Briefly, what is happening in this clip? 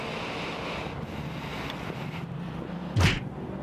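Yamaha R15 V3 motorcycle's single-cylinder engine running on the move through a Villan aftermarket exhaust, under a steady rush of wind and road noise.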